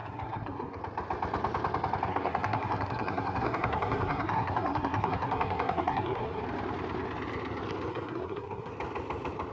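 KMW Kirloskar power tiller's single-cylinder diesel engine running with a rhythmic, pulsing beat as it pulls a heavy trailer load of hay. The engine gets louder about half a second in and eases slightly near the end.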